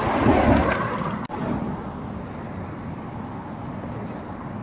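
Road traffic noise beside a street: louder for about the first second and a half, then cutting out for an instant and carrying on as a steadier, quieter hum.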